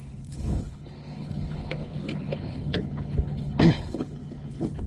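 Boat motor running steadily at low speed, with scattered knocks and clicks and one brief louder sound nearly four seconds in.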